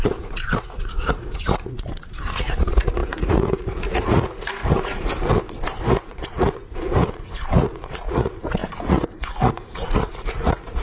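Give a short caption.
Close-miked biting and chewing of freezer frost ice: a continuous run of rapid, crisp crunches as the frozen chunks break up between the teeth.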